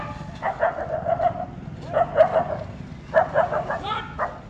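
Puppies barking at a baby elephant, high yapping barks in three quick runs of several barks each.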